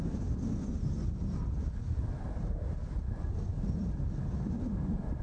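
Strong wind buffeting the microphone, a heavy, steady low rumble, with the faint high whine of a distant approaching jet over it.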